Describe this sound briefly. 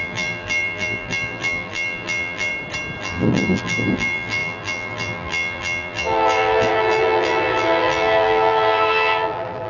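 Railroad crossing bell dinging in rapid, even strokes while an approaching CSX locomotive's horn sounds for the crossing.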